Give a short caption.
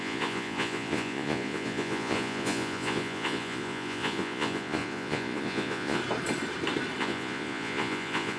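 Passenger coaches of a departing train rolling past, their wheels clicking and clacking over rail joints and points above a steady rumble.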